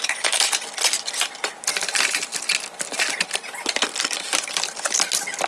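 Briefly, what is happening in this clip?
Packaging being handled: drink pouches and cardboard gift-box inserts rustling and crinkling as they are lifted out and packed into a plastic bin, with irregular light clicks and taps throughout.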